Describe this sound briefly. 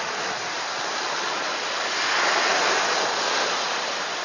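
Small waves washing onto a shore.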